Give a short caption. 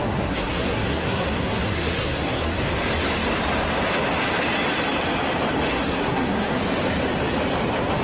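Freight train of boxcars, covered hoppers and gondolas rolling past close by: loud, steady noise of steel wheels on the rails and car bodies passing.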